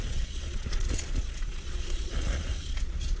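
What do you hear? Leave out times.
Single-speed mountain bike ridden on a dirt singletrack: tyres rolling over the trail with many short rattles and knocks from the bike over bumps, over a deep rumble.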